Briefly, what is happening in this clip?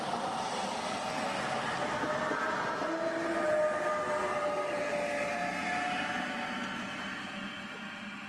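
Renfe series 447 electric multiple unit, two sets coupled, pulling away.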